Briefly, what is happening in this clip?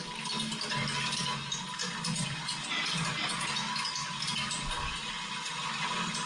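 Water flowing back into a hot-water boiler's newly repiped copper loop and air separator after the valves are opened: a steady hiss with many small crackling clicks as air is pushed out of the system.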